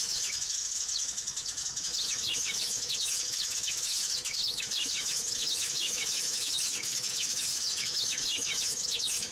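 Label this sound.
sparrow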